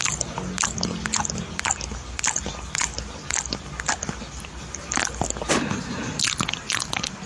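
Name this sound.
chewing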